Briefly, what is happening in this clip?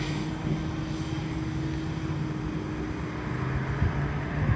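A motor vehicle running steadily with a low hum.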